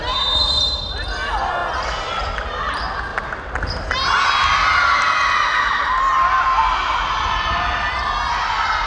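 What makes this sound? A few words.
basketball game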